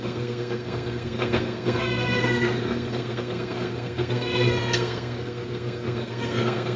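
A cat meowing faintly: three meows, each falling in pitch, about two seconds apart, the last one fainter. A sharp click comes near the end.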